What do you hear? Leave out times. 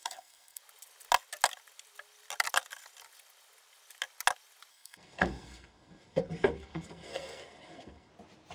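Plastic bottles of cleaning products being set down one after another on a cupboard shelf: irregular knocks and clicks.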